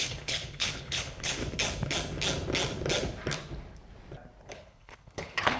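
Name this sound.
ratchet wrench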